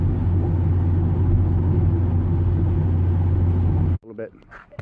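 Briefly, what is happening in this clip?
Steady road and engine noise of a car cruising at highway speed, heard from inside the cabin: a loud, even low drone with no break.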